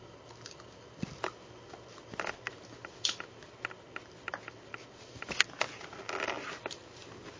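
Puppy biting and gnawing on a hard plastic cup from a puzzle toy: irregular clicks and knocks of teeth and plastic, with a longer scraping stretch a little after five and a half seconds in.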